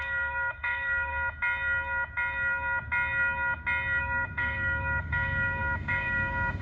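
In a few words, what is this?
crossing bell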